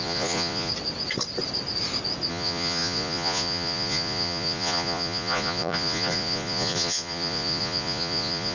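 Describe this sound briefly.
Irregular metal clicks, taps and clinks of a socket wrench and loosened bolts being worked on a Clinton small engine's shroud and cylinder head, with a steady high-pitched trill underneath throughout.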